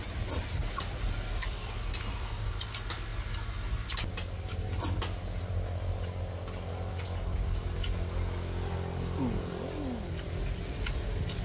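Scattered crisp clicks of chewing and biting crunchy raw green mango, over a steady low engine hum.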